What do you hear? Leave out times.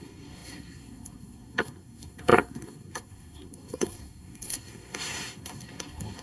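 Firewood crackling in a small Soomloom MECA wood stove.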